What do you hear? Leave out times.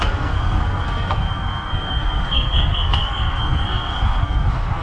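Wind buffeting the microphone while riding a road bike at speed, heard as a steady low rumble.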